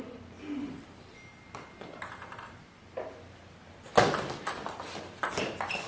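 Table tennis rally: a celluloid ball clicking off rubber paddles and the tabletop, with sharp hits about every half second to a second. There is a louder, busier stretch of noise from about four seconds in.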